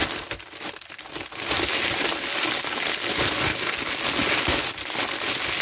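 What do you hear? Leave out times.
Crinkly cellophane gift-wrap paper rustling and crackling as a ribbon bow is worked loose from the package.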